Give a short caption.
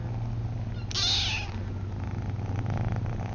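Kitten purring steadily.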